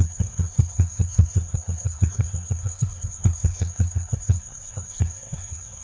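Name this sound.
computer mouse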